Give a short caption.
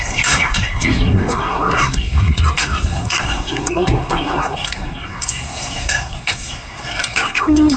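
Chickens clucking.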